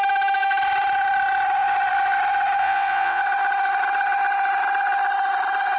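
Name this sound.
loudspeaker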